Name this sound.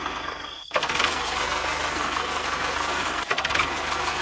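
tractor engine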